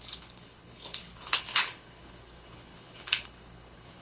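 A few short, sharp clicks of hard tools being handled at a bench, two close together about one and a half seconds in, the second the loudest, and another a little past three seconds, over a faint steady low hum.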